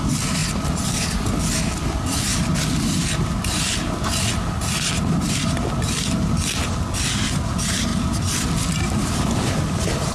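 Loose, dry soil being scraped and brushed away with a small trowel and fingers: a run of short, irregular scraping strokes, a couple or so each second.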